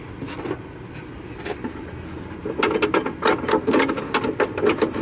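Metal parts of an air-cooled VW Beetle engine's tinware clicking and rattling as a hand works them back and forth, a quick run of about four clicks a second starting about two and a half seconds in, after faint handling noise.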